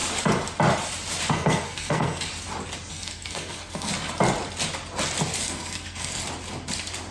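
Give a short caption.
Aluminium foil crinkling and crackling as it is crumpled and pressed around the lid of a casserole dish to seal it airtight.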